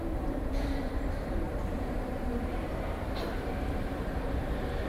Jingmei Station, Wenshan District - At MRT stations